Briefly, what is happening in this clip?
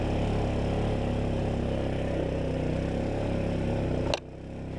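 ATV engine running steadily as the quad climbs a steep, leaf-covered dirt trail.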